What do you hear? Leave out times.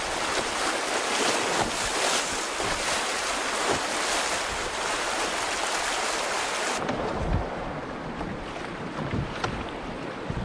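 Rushing river current, a splashy hiss of moving water.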